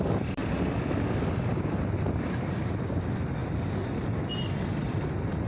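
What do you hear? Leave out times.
Motorcycle being ridden along a road: steady engine and wind noise.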